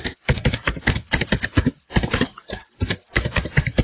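Typing on a computer keyboard: a quick, irregular run of key clicks with a couple of brief pauses.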